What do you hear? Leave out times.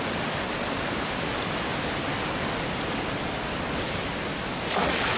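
Steady rush of water from a weir.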